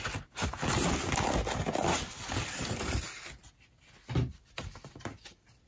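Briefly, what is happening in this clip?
A kraft-paper mailer envelope being torn open along its tear strip, with crinkling paper.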